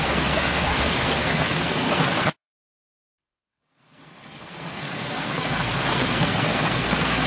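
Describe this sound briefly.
Steady rushing sound of running water, like a stream.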